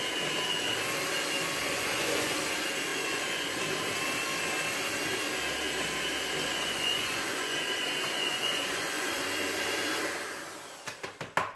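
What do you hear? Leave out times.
Electric hand mixer running steadily, its beaters working a thick cake batter.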